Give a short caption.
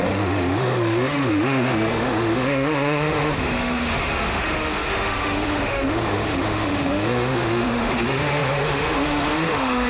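KTM SX 250 two-stroke single-cylinder motocross engine ridden hard, heard from on the bike. Its pitch rises and falls over and over as the throttle opens and closes.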